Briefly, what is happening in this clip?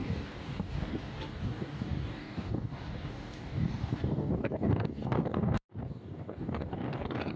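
Road and wind noise inside a moving car, with wind buffeting the microphone in gusts.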